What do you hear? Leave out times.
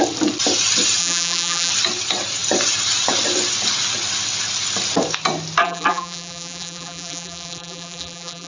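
Sliced onion, red chili and garlic sizzling in oil in a wok, with stirring scrapes and taps against the pan in bursts.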